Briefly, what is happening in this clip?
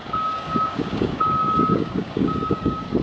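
Box truck's backup alarm beeping in reverse gear.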